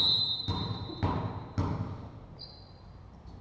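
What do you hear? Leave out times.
Volleyball being bounced and struck in an echoing gymnasium: several lighter thumps.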